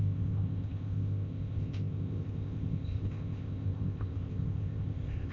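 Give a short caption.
A steady low mechanical rumble, with a few faint clicks and knocks over it.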